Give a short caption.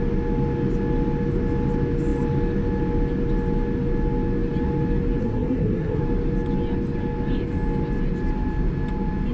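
Steady cabin noise inside a Boeing 787-9 airliner.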